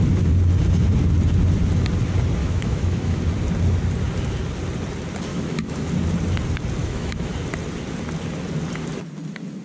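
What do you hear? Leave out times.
Thunder rumbling in a rainstorm.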